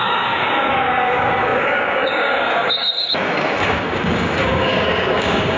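Basketball game sounds in a gymnasium: the ball bouncing and thudding on the hardwood court, with voices of players and spectators carrying through the hall.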